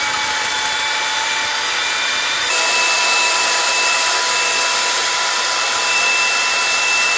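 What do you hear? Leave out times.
Electric hand mixer beating an egg.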